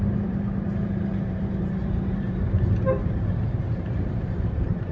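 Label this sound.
truck engine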